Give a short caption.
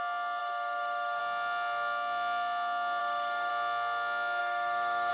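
Federal Signal 2T22 dual-tone civil defense siren sounding a steady alert, its 10- and 12-port rotors holding a constant two-note chord at full speed.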